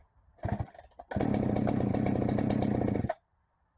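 Holzfforma 395XP two-stroke chainsaw engine firing briefly, then running fast for about two seconds before cutting off suddenly.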